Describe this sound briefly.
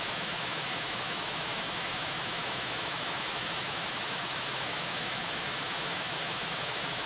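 Steady hiss of static from the nest camera's audio feed, even throughout, with no distinct calls or knocks.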